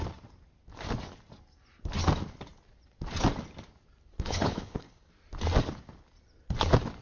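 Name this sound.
thud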